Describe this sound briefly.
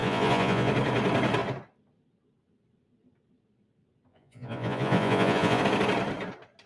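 Brother four-thread serger running in three bursts as it stitches around a gathered skirt seam.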